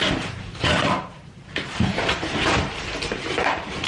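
Cardboard delivery box being torn open by hand along its tear strip: irregular rips and crackles of cardboard, the loudest a little under a second in.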